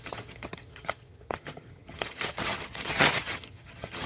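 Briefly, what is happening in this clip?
Soft, irregular rustling and scuffling of three-week-old kittens tussling on a blanket.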